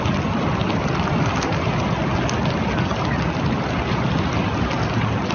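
Steady rush of a running river with rain falling on it and on a still pool, scattered small drop ticks over the low, even flow.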